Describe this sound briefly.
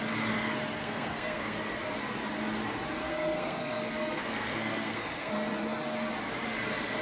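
Corded upright vacuum cleaner running steadily as it is pushed back and forth over carpet, its motor hum wavering slightly.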